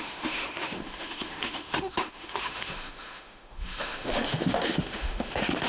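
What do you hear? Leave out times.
Gloved hands handling small cardboard boxes.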